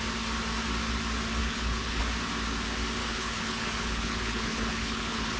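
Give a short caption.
Steady background hum and hiss, with one low steady tone underneath.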